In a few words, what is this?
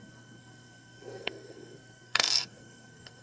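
room tone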